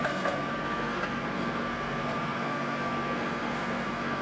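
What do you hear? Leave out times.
Steady mechanical drone with a constant hum running under an even noise, ending abruptly.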